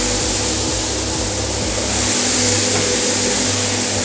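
Ghibli & Wirbel SB 143 L 10 single-disc floor scrubber running, its 1000 W motor humming steadily with a hiss as the rotating brush scrubs the floor.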